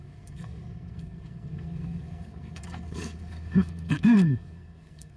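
Low, steady vehicle engine rumble that swells a little midway. About four seconds in there are a couple of clicks and a brief low murmur from a person.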